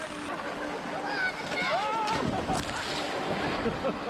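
Heavy rain falling on a lake's surface, a steady hiss. Over it come the calls and chatter of people swimming, busiest in the middle.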